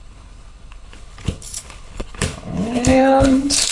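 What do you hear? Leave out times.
Trading cards being flipped through by hand: a few quiet flicks and snaps of card stock.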